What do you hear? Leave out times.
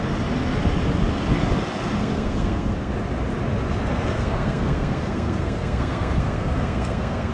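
Steady low rumble of a cruise ship's machinery as it comes into port, mixed with wind on the microphone.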